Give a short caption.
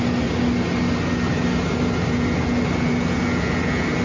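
Machinery of a running PP raffia plastic washing line: a steady, loud mechanical drone of electric motors and conveyors, with a constant low hum and a faint high whine above it.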